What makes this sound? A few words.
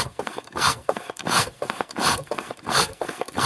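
bellows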